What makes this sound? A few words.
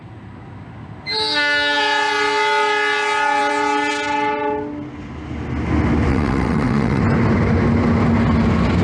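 train horn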